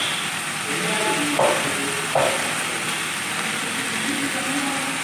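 Chicken pieces in masala sizzling quietly and steadily in a frying pan, with two light knocks about a second and a half and two and a half seconds in.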